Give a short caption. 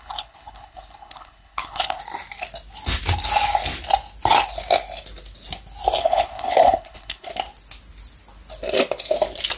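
Slime being pulled by hand out of plastic jars: irregular sticky crackling and squelching, with a few louder sharp snaps or slaps.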